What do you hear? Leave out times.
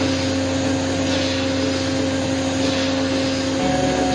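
CNC milling machine cutting aluminium with a gold-coated end mill: the spindle runs with a steady tone over a dense hiss of cutting noise.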